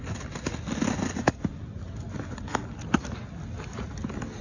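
An iPhone 11 box and its wrapping being handled for unboxing: light crinkling and rustling with a few sharp clicks, the loudest about one and a half seconds in.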